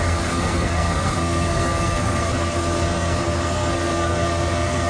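Fishing boat's motor running steadily at speed, a constant low engine note with a rush of water and air.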